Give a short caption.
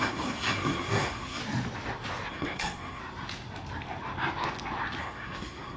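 Two Staffordshire bull terriers, an adult and a puppy, playing tug-of-war over a plush toy: scuffling and mouthing noises.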